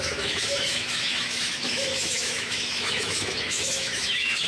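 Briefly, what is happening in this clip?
A flock of budgerigars chattering continuously: dense warbling and chirping with many short clicks, and a string of short lower notes repeating underneath.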